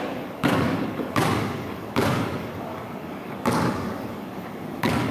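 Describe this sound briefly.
Basketball bouncing on a hardwood gym floor: single thuds at uneven intervals, each echoing off the walls.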